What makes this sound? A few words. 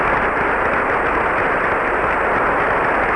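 crowd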